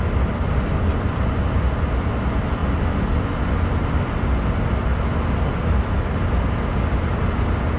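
Steady cockpit noise of a Bombardier Challenger 605 in flight: an even rush of airflow over the fuselage with the hum of its GE CF34 turbofan engines. It fades out at the very end.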